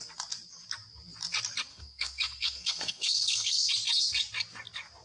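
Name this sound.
monkey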